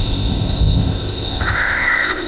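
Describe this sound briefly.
An insect buzzing steadily in a high, pulsing trill.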